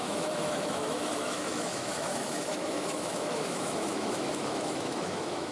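Model train running on an exhibition layout's track, under a steady hubbub of people talking in the hall.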